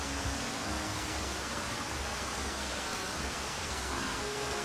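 Steady rushing noise, like wind or running water, over an uneven low rumble. Faint steady tones come in over it near the end.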